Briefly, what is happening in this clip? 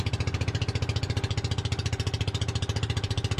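Engine of a motorized outrigger boat running steadily under way.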